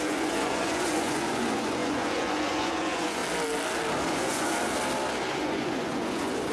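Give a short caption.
Several dirt late model race cars running together around a dirt oval, their V8 engines overlapping in a continuous loud drone whose pitch wavers up and down as the cars go through the turns.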